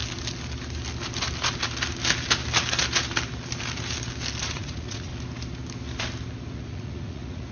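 Plastic packaging crinkling and rustling as it is handled, a run of quick crackly crinkles that dies away about six seconds in, over a low steady hum.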